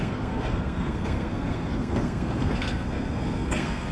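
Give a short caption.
R62A subway train pulling into the station and running past, with a steady loud rumble and repeated sharp clacks of its wheels over the rail joints.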